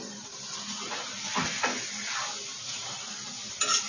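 Thick mango pickle sizzling faintly in a kadai while a metal spatula stirs and scrapes through it, with several scraping strokes in the middle and a few more near the end.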